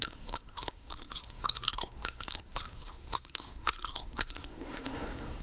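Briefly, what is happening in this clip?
Gum being chewed close to the microphone: irregular wet clicks and smacks.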